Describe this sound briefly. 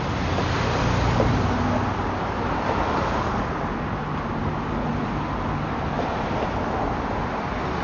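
City street traffic.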